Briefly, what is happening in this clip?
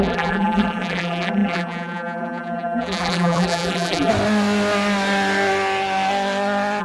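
Toyota Celica RA40 rally car's 18R four-cylinder engine driven hard. It climbs in pitch and drops back sharply again and again as it shifts gear and lifts off, with a low rumble underneath.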